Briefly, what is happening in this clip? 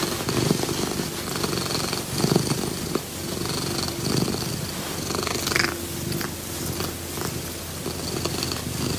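Egyptian Mau cat purring close up, a steady low rumble that swells and eases with its breaths.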